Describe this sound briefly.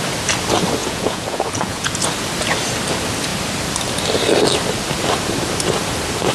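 Close-miked eating: a woman slurping up rice noodles and chewing with her mouth.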